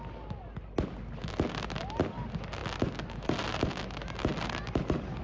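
Fireworks display: aerial shells bursting in sharp bangs, about a dozen at uneven intervals, with crackling from the bursting stars between them.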